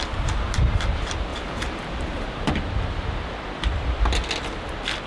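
Hand-twisted spice grinder grinding seasoning, giving irregular runs of small clicks and ticks.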